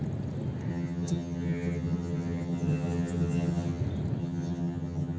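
Steady outdoor background noise with faint chicken clucks now and then, and a few light clicks.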